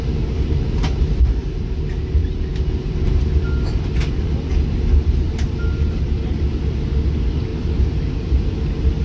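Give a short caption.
Airbus A330 cabin noise as the airliner rolls off the runway and taxis after landing: a steady low rumble with a faint hum, and a few light clicks and rattles scattered through it.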